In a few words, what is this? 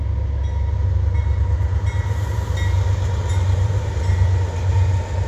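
freight train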